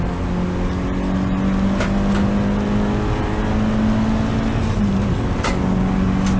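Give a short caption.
Seat Leon race car's engine under load at racing speed, heard from on board.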